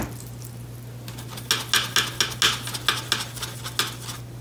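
Watercolour brush tapping and scrubbing in the plastic wells of a paint palette while mixing dark green: a run of quick light clicks, about four a second, starting about a second in.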